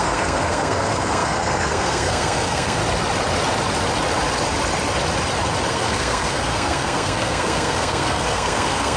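Steady rush of shallow river water flowing over rocks.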